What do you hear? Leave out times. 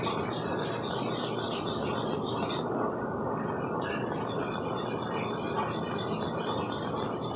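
Vine charcoal stick scratching across drawing paper in quick hatching strokes, faint and steady.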